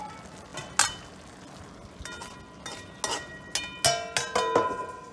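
Steel spoon and steel lid clinking against a steel kadhai as the pan is covered: a series of sharp metal clinks and clatters, each ringing on briefly.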